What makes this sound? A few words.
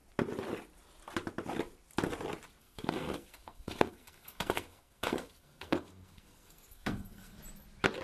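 footsteps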